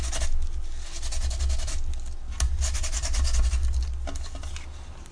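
Damp paper towel scrubbed quickly back and forth over a crackle-painted craft-board disc, with a short pause about halfway through. It is wiping back the Distress crayon rubbed into the crackle paint so the silver shine shows through.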